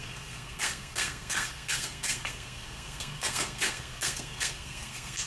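A deck of tarot cards being shuffled by hand: a run of short, crisp card snaps, irregular, about two or three a second.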